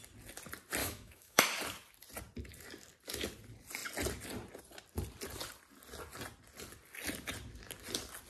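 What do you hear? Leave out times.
Hands kneading and squishing a large mass of white slime mixed with glitter and beads, making short irregular clicks and squishes.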